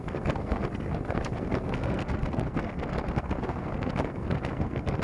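Wind buffeting the phone's microphone over the low, steady rumble of a moving bus.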